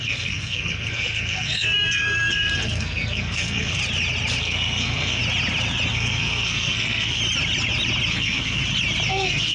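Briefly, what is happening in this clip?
A large flock of young broiler chicks peeping continuously in a dense, steady chorus.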